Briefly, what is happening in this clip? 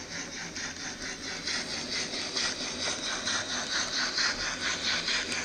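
OO gauge model steam locomotive and goods wagons running along the track.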